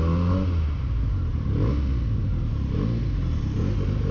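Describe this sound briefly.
Benelli TNT 300's parallel-twin engine running as the motorcycle is ridden.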